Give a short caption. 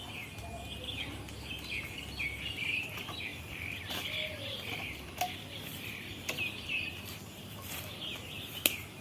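Small birds chirping and twittering, with a few sharp knocks and clatters from the timber frame of an old chicken coop being handled.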